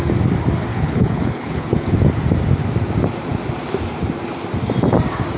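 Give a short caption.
Steady, fluctuating low rumble of moving air on the microphone, with a few faint clicks.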